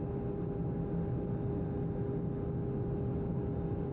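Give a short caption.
Jet airliner cabin noise heard at a window seat over the wing: a steady rush of air and engine noise with a steady droning hum, as the plane flies its approach to land.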